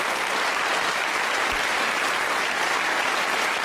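Audience applauding steadily: many hands clapping at once in an even, unbroken stream.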